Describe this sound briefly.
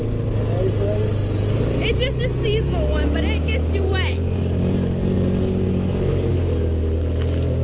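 Side-by-side UTV engine running under load while driving in four-wheel drive, a steady low drone that steps up and down in pitch with the throttle.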